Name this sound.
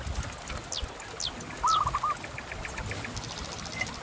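animal call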